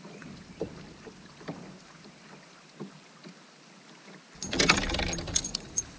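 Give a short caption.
Water splashing and lapping against a kayak.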